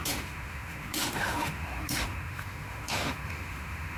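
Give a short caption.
A metal ladle clinking and scraping against a metal wok while chicken in coconut milk is stirred.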